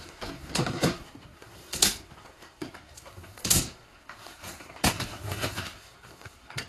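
Knocks and clunks of a black plastic folding table being opened out and its metal legs set in place, about eight separate hits with rustling between them, ending with a thud as a portable power station is set down on the tabletop.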